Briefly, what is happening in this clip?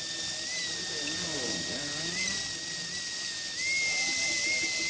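Small high-speed rotary grinder with an abrasive head, running with a steady high whine as it polishes the drill's metal housing; its pitch wavers slightly a few times.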